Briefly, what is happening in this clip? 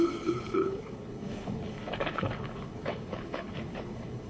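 A man sipping black coffee from a glass mason jar.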